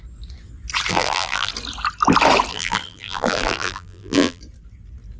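A hooked snakehead splashing and thrashing at the water surface as it is hauled in on a longline: four splashes between about one and four and a half seconds in, the last one short.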